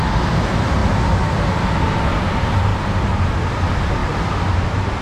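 Steady low rumble and hiss of an underground subway station passageway, with a faint hum over it.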